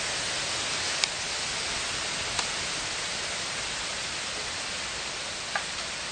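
Steady, even hiss with three faint short ticks as wet hands handle a softshell turtle.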